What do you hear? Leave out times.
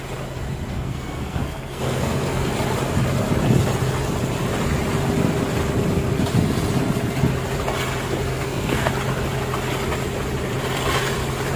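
A fishing boat's engine running steadily at one pitch, with a few sharp knocks on the deck.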